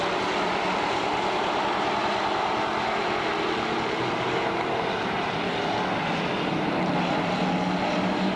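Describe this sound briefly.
A pack of street stock race cars running flat out around an oval. Their engine notes are mixed together and rise and fall as cars pass and go through the turns.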